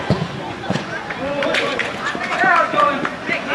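Youth football players calling out to each other across the pitch during open play, with a few sharp knocks among the calls.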